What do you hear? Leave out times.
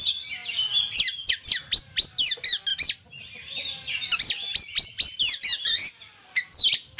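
Male Oriental magpie-robin singing almost without pause: a fast, varied run of whistles, chirps and harsh squawking notes, its full repertoire.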